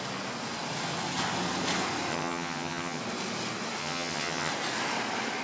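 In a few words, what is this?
wind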